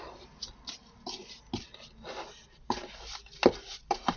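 A metal spoon scraping and clinking in a plastic scoop while working a damp, gritty mix of baking soda, Epsom salts and coconut oil, with gloved hands squeezing the mix. The scraping is irregular, with several sharp knocks, the loudest about three and a half seconds in.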